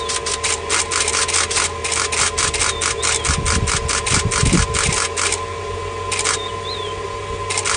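Camera shutters firing in rapid bursts, about seven clicks a second for some three seconds, then two short bursts near the end. A low rumble with a thump comes about four and a half seconds in, over a faint steady hum.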